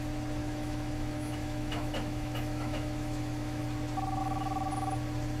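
A telephone ring of about a second near the end, two steady tones together, over a steady electrical hum.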